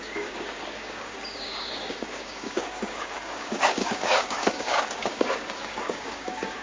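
Hoofbeats of a show jumping horse cantering on sand arena footing, a run of dull thuds that comes close and is loudest about four to five and a half seconds in, then fades.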